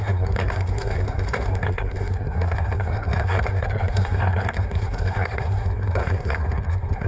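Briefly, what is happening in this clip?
Steady low machine hum from the motor driving the kinetic self-assembly sculpture, with a continuous scatter of small knocks and rattles as the red-and-blue balls tumble and clump together in the bowl.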